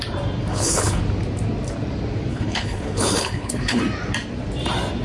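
Close-up eating sounds: chopsticks clicking sharply against the plate several times, between short slurps and chewing of instant ramen noodles, over a steady low hum.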